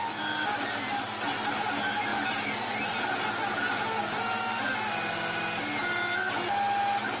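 Snapmaker 2.0 3D printer laying down its first layer: its stepper motors whine in short tones that change pitch as the print head shifts direction, over a steady low hum.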